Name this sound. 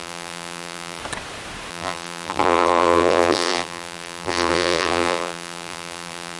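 rubbing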